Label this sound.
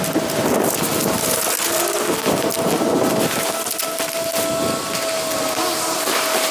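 paper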